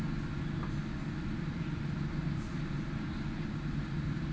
Zhabei District, Shanghai - Line 8 (Shanghai Metro)
from Hongkou Football Stadium station to Qufu Road station, erhu, Binaural recording, Zoom H6+ Soundman OKM II
Zhabei, Shanghai, China, 3 December 2013